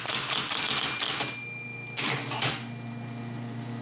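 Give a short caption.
IBM Correcting Selectric III electric typewriter typing in quick bursts of sharp key strikes with short pauses between them, over the steady hum of its running motor.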